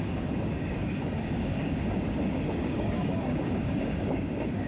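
Freight train's covered hopper cars rolling past close by: a steady, loud noise of steel wheels on rail.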